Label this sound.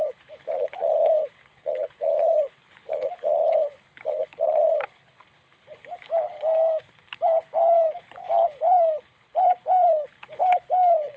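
dove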